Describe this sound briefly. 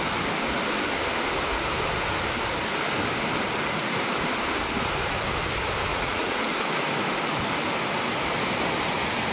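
Heavy rain pouring down in a steady, even rush with no breaks.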